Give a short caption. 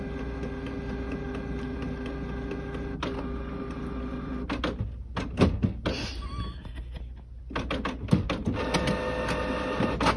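Printer running.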